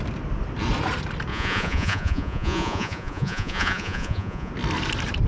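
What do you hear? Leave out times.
Fishing reel being wound in short repeated bursts of mechanical whirring and creaking, over a steady low rumble.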